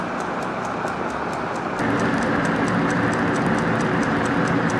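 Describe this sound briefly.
Mechanical wind-up kitchen timer ticking steadily and evenly as it counts down, over a steady hiss.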